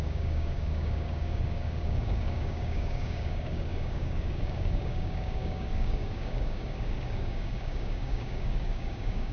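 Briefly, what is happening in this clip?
Road noise inside a car driving on a rain-soaked highway: a steady low rumble with the hiss of tyres on the wet road, and a faint whine that drifts slowly in pitch.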